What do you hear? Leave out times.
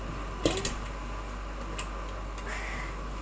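Scattered sharp clicks and knocks of dishes and utensils being handled, about half a dozen spread out.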